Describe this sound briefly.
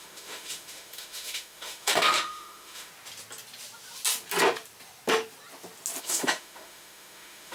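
Intermittent clinks, knocks and clatter of metal parts being handled as a Kreg router table's steel stand is taken apart.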